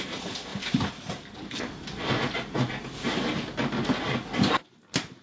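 A full cardboard delivery box being carried and handled, with irregular knocks, scuffs and rustling as it is moved and lifted. The noise breaks off suddenly near the end, followed by one sharp click.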